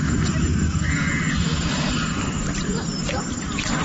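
Crow cawing a couple of times over a steady low rumble, with two short sharp clicks near the end.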